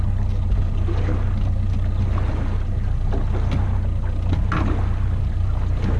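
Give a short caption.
Small outboard motor running steadily at low speed, a constant low hum carried through the aluminium boat.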